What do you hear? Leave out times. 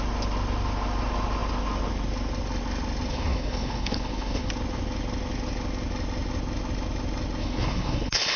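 A motor vehicle's engine running steadily.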